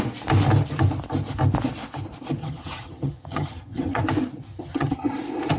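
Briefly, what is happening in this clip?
Irregular knocks, bumps and rubbing from things being handled inside a wooden cupboard.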